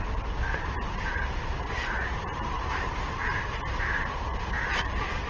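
A bird calling over and over, one short call about every two-thirds of a second, above faint steady outdoor background noise.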